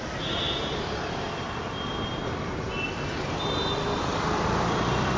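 Street traffic going by: a steady wash of engine and tyre noise that grows somewhat louder in the second half, with a few brief high-pitched tones.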